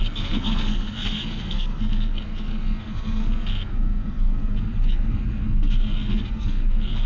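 Road noise while being towed behind a pickup: a steady deep rumble of wind on the microphone and tyres on pavement, with a higher scraping hiss that comes and goes.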